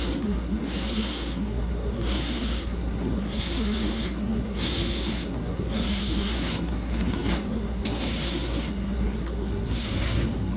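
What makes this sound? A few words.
straw blowing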